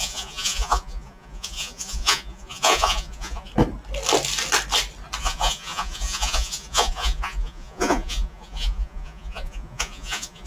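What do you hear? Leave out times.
Hands unwrapping a small package done up in clear sticky tape.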